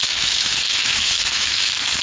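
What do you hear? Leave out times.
Butter sizzling as it melts in a cast-iron frying pan over a campfire.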